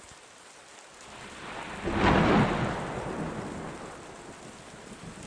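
A thunderclap over steady rain: a rumble builds about one and a half seconds in, breaks into a loud crack at about two seconds, then rolls away over the next few seconds.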